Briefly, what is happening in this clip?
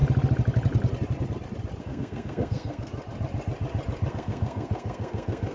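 Royal Enfield Classic 350's single-cylinder four-stroke engine running at low speed with a quick, even beat.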